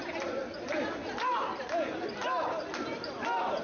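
Mikoshi bearers chanting together in rhythm as they carry the portable shrine, many men's voices calling out about twice a second, with sharp clicks in the mix.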